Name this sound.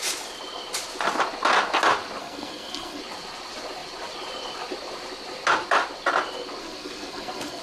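broom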